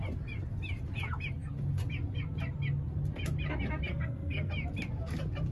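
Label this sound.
chicken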